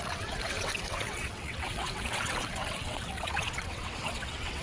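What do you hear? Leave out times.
Shallow, calm seawater sloshing and splashing around legs as people wade and stand in it, over a steady low rumble of wind on the microphone.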